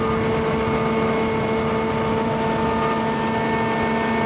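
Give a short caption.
Heavy diesel machinery engine running steadily.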